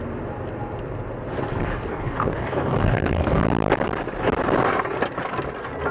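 A car leaving a snowy road and crashing through roadside bushes and trees. A rush of scraping noise builds from about one and a half seconds in, with a sharp bang about three and a half seconds in and several more knocks and thumps as the car tumbles.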